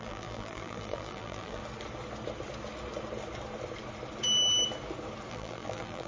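Chefman 1.8 L glass electric kettle boiling, with a steady bubbling rumble of water. About four seconds in, a single short high beep sounds for about half a second.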